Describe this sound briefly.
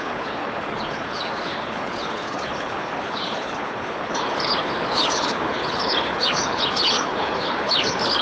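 Small birds chirping over a steady hum of distant city traffic.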